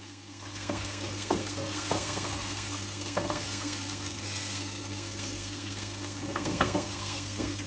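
Raw chicken pieces sizzling in hot oil with fried onions and ginger-garlic paste in a non-stick kadai, being stirred and turned with a spatula that scrapes and knocks against the pan a few times. The chicken is at the searing stage, just added to the hot oil.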